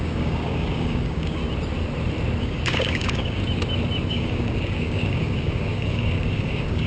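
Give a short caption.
Steady low rumble of water against a small fishing boat.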